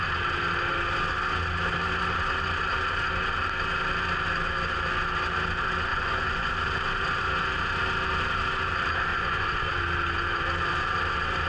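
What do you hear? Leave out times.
IMCA Modified dirt-track race car's V8 engine, heard from inside the cockpit, running at fairly steady low revs with small rises and falls in pitch.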